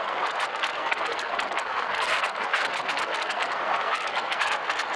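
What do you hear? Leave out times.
Wind rushing over the microphone of a roof-mounted camera on a moving vehicle: a steady hiss broken by rapid crackling buffets.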